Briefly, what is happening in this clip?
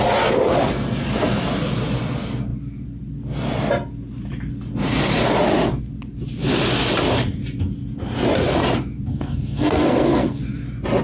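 Handling noise as the cassette deck is turned and filmed around to its back: a string of irregular rubbing and scraping bursts.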